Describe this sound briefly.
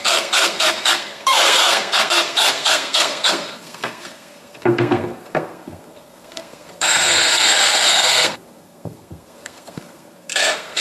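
Cordless drill driving screws into the wooden cabinet doors in several short bursts of rapid clicking.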